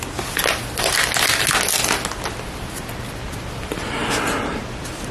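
A hockey card pack's plastic wrapper crinkling as it is handled and torn open. A run of crackles comes in the first half, then softer rustling of cards near the end.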